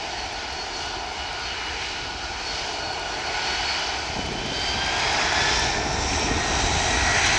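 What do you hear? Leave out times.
Boeing 747 freighter's four jet engines spooling up to takeoff thrust, the engine whine rising in pitch over the rumble as the aircraft starts its takeoff roll.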